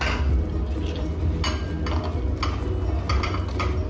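Roasted cashews being scraped with a spatula out of a nonstick frying pan into a ceramic bowl: scraping and rattling, with about six sharp clinks and knocks spread through.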